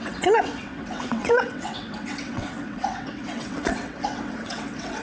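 Dog whining: two short, wavering whines about half a second and a second in, then a single sharp click about three and a half seconds in.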